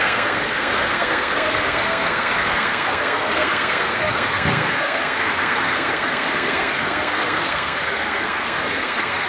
Sound effects > Natural elements and explosions
Rain drops
Recording the sound of rain from a mobile phone
Water, Drops, Nature